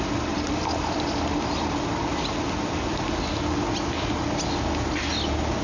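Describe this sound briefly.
Outdoor background sound: a steady low hum and a steady high hiss.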